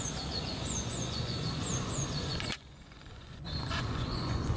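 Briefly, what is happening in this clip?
Woodland songbirds singing and chirping, many short high notes, over a steady outdoor hiss.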